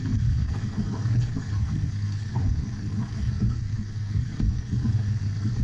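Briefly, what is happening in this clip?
A fishing boat's engine running steadily with a low hum, with irregular low thumps over it.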